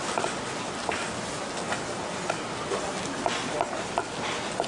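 Knife chopping sundae on a cutting board: about eight sharp knocks at irregular spacing, over steady background noise.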